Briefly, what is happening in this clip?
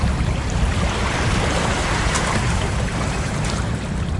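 Wind buffeting the microphone, heard as a low rumble, over a steady wash of water.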